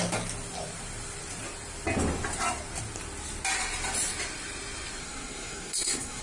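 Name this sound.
steel cookware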